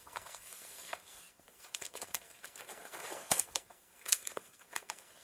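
Bamboo slat rug being shifted and pressed onto the floor: its slats clack and rustle in an uneven run of sharp clicks, with two louder clacks around the middle.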